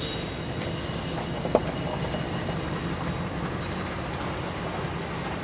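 Passenger train's steel wheels squealing high-pitched on the rails as the Amfleet coaches roll away, over a steady low rumble. The squeal starts suddenly near the beginning, breaks off about four seconds in, returns briefly and fades; a single sharp click comes about two seconds in.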